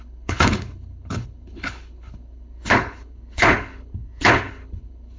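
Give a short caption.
Chef's knife slicing apples on a plastic cutting board: over a dozen sharp chops of the blade meeting the board, at an irregular pace with pauses between runs of cuts.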